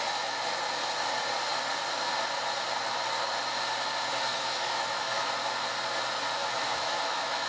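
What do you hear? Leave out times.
Centrifugal pump running steadily, circulating water through a clear test reservoir: an even whir with a few steady tones that does not change.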